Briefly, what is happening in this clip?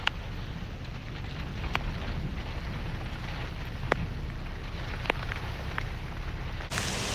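Severe thunderstorm wind and rain: a steady rush of wind with a few scattered sharp ticks.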